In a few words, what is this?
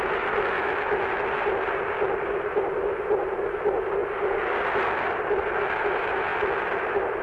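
ship noise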